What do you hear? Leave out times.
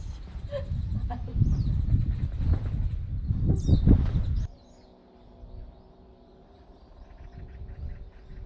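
Outdoor ambience with a few short bird chirps.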